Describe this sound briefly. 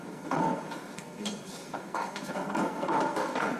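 Metal hand tools clinking and clattering together as they are rummaged through.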